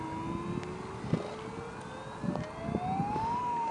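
Radio-controlled model fireboat: a whine that climbs slowly in pitch for about three seconds, peaks near the end, then begins to fall, over a rumbling background.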